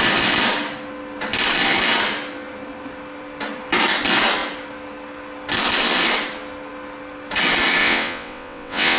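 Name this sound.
MIG welder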